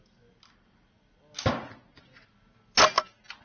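A .22 LR Ruger 10/22 semi-automatic rifle fires once, a sharp crack with a short echo, about three seconds in. About one and a half seconds in there is a quieter, duller bang.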